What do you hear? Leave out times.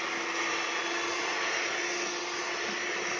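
Electric hand mixer running steadily, its beaters whisking a cream cheese and milk cheesecake filling in a plastic tub.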